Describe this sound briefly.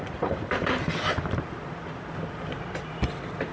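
Handling noise from the camera being gripped and moved.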